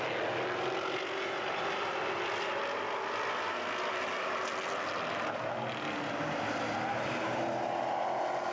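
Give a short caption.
A pack of pro truck race trucks running laps, their engines continuous and loud.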